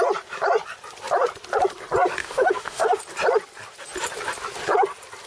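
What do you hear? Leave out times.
Dogs barking.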